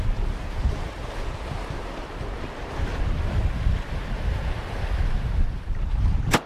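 Waves and surf washing over wind buffeting the microphone, with a rumbling low end. A single sharp crack sounds near the end.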